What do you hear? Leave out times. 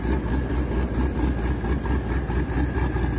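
Modified pickup trucks' engines at full throttle climbing a sand dune. The exhaust gives a rapid, harsh rattle, and the engine note rises and falls as the throttle is worked.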